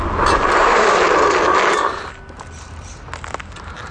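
A locked fat tire of an electric bike skidding on asphalt under hard braking. It is a loud, rough skid of under two seconds that cuts off suddenly as the bike stops.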